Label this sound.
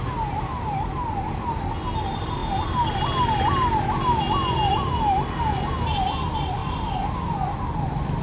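siren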